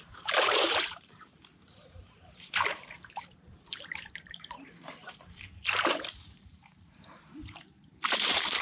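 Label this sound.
kayak paddle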